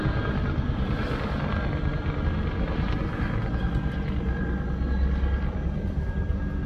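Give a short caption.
Helicopter flying overhead.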